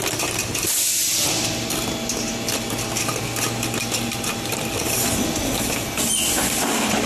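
Preform injection moulding machine with a 72-cavity mould running its cycle: a steady hum with scattered clicks and knocks, and a burst of hiss about half a second in and again near the end as the mould opens.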